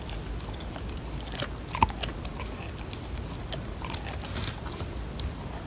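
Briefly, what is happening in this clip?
A corgi chewing on a chew stick: irregular soft crunches and clicks of teeth, with a few louder bites scattered through.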